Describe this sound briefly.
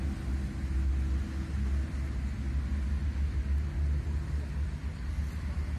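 A steady low rumble with faint held humming tones above it.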